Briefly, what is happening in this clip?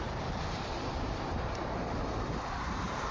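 Wind rushing over the microphone of a camera on a moving vehicle, with a steady hiss of tyres and traffic on a wet road.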